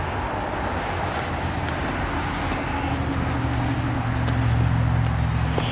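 Road traffic rumble, with a vehicle's low drone growing louder about three and a half seconds in and easing off near the end.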